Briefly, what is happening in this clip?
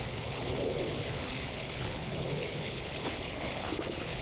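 Bacon and egg sizzling steadily in a frying pan over a small camp stove, with a few sharp clicks of the wooden spatula against the pan as the food is turned.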